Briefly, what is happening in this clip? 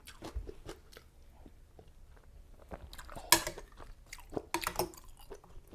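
Close-miked chewing and crunching of a mouthful of kuay jap noodle soup with crispy pork.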